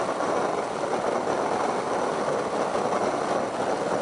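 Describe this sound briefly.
Homemade copper coil alcohol jet stove burning at full output, a steady, even roar of its vapour jets, still well fuelled.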